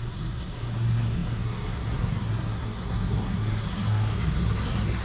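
A low, wavering engine-like hum.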